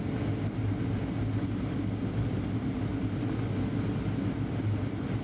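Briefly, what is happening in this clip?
Steady cabin drone inside a Boeing 737-800 seated over the wing: the low hum of its CFM56-7B turbofan engines mixed with the rush of air past the fuselage during the descent.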